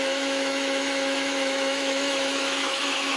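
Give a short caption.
NutriBullet 900 Series blender running at full speed, blending a thick protein shake: a steady motor whine with a constant low hum and a rushing noise, unchanging throughout.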